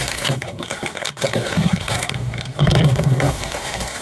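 Newspaper wrapping crinkling and rustling as a small figurine is unwrapped by hand, with a louder low thump about two and a half seconds in.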